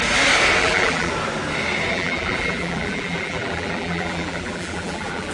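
Steady low rumble of street traffic passing outside, with faint voices under it.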